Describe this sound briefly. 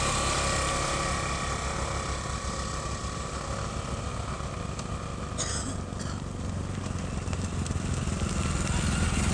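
Motorcycles and other road vehicles passing on a dirt road, their engines running and swelling in and out; the loudest pass-by.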